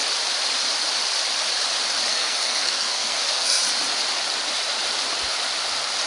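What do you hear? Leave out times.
Mountain stream flowing, a steady rush of water that holds unchanged throughout.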